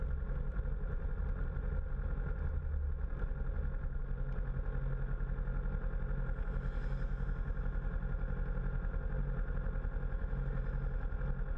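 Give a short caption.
Motorcycle engine at steady cruising revs.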